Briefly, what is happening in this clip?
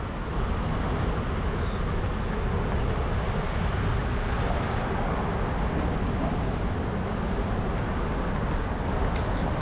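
Road traffic noise heard from a moving bicycle: a steady rush of wind and tyre noise on the camera microphone mixed with the engines of cars, buses and lorries.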